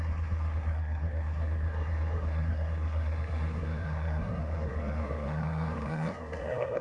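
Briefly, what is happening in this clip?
Suzuki PE 175 two-stroke dirt bike engine running.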